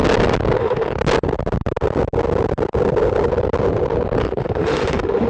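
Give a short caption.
Hurricane wind and storm-surge water picked up by a trail camera's microphone.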